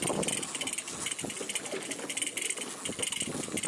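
Boat engine running steadily with a fast even pulse, over irregular knocks and rattles of fishing gear being handled on deck.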